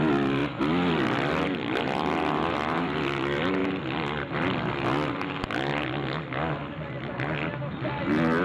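Motocross bikes revving hard as they climb a dirt hill, engine pitch rising and dropping again and again as riders work the throttle and shift gears.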